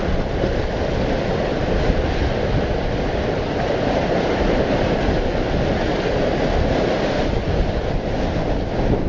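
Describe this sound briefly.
Small surf waves washing in over a low rocky reef, a steady rush of water, with wind buffeting the microphone.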